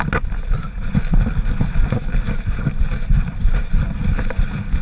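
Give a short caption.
Body-mounted GoPro HERO3 knocking and rubbing in its mount on a walking poodle's back.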